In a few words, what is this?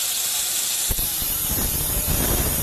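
angle grinder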